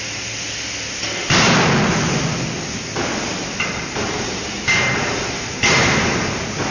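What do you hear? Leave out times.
A 5-tonne fully hydraulic closed-die forging hammer striking a red-hot workpiece.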